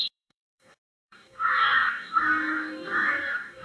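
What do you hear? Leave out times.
Birds calling.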